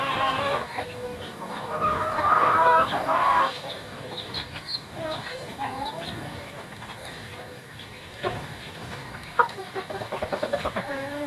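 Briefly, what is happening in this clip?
Mother hen clucking among her brood of chicks, with the chicks peeping.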